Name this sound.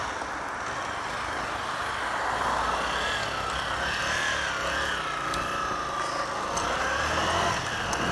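motorcycle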